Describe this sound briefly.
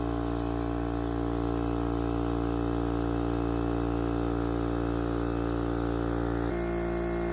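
Husky 8-gallon air compressor running steadily, its motor and pump filling the tank.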